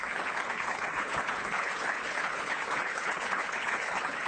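Audience applauding: many people clapping at once, at an even level.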